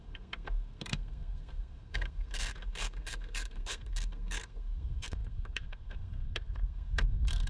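Hand ratchet clicking in irregular runs as it turns out the T40 Torx bolts that hold a BMW M54 DISA valve to the intake manifold, over a low rumble.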